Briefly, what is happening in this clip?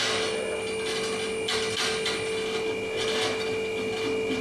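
A few light knocks and handling noises from a pen and cotton cloth being worked on a wooden tabletop.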